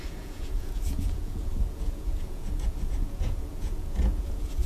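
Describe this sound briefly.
Pen writing on a sheet of paper: irregular scratching strokes of the pen tip, picked up close to the microphone.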